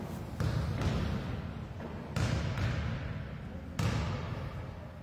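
Basketball bounced on a hardwood gym floor: a shooter's dribbles at the free-throw line. There are about four sharp bounces, two close together about half a second in and the last about four seconds in, each echoing in the gym.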